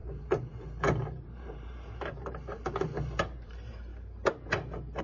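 Crescent wrench clinking and tapping against a small nut on the mower deck's engagement cable as it is worked loose: about a dozen sharp metallic clicks at an uneven pace, over a low steady hum.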